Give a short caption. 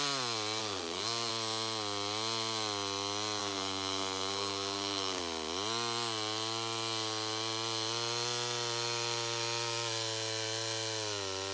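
Homelite XL-12 two-stroke chainsaw cutting through a white oak log. Its engine pitch dips each time the chain bites into the wood and climbs back as it frees up, over and over.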